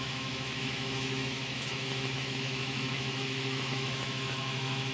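Steady hum of grow-tent fans running, a strong low drone with an even airy hiss over it.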